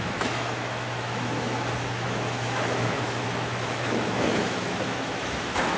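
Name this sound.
background noise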